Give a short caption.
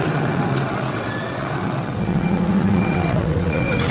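Engine of a heavy working vehicle running steadily.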